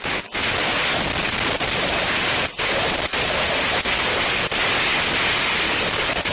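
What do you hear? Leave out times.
Loud, distorted wind rush buffeting an action camera's microphone on a motorcycle moving at road speed, a steady hiss with a few brief dropouts.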